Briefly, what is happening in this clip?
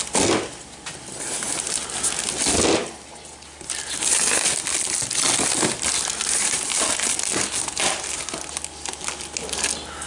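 Scissors cutting and prying through plastic packing tape and cardboard on a parcel: irregular crinkling, scraping and tearing.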